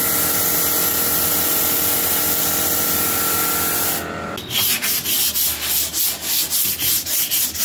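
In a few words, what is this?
sanding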